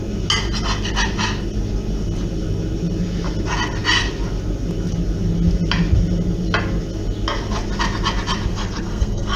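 A kitchen utensil scraping and tapping on a non-stick metal baking tray as chicken-and-courgette cutlets are turned over: a series of short scrapes and clicks over a steady low hum.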